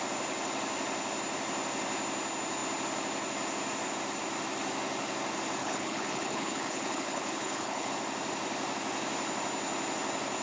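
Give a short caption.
Niigata 13.3-litre turbocharged railcar diesel engine running steadily under test, with the turbocharger's high-pitched whine held above the engine note.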